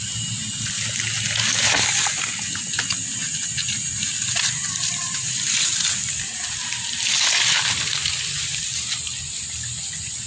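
Scattered rustles and crackles of wet leaf litter and undergrowth as a small turtle is handled and nudged across the ground. The loudest rustle comes about 7.5 seconds in, over a steady high-pitched background hiss.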